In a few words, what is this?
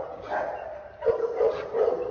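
dog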